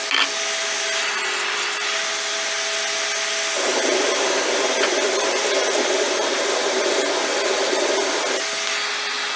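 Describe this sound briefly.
Wood lathe running with a sanding attachment in its drill chuck, grinding a cast epoxy resin block held against it by hand: a steady motor whine under a rasping sanding noise.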